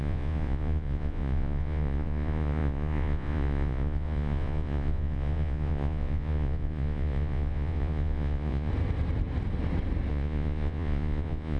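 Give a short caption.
Motorcycle engine running under way, with wind rushing over the microphone.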